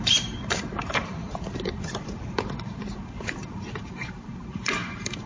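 Cardboard smartphone box being handled and opened: the outer sleeve slides off the white inner box with light scraping and small clicks, and a sharp tap about four and a half seconds in.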